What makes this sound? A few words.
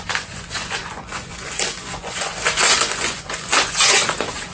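packing material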